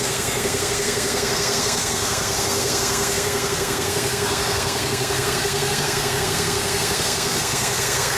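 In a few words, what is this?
motorcycle engine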